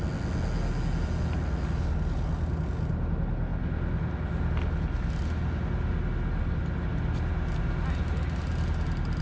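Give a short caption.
Steady low drone of a fishing boat's engine running.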